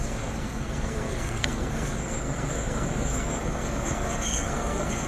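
Diesel engine running steadily at low revs, a low even sound.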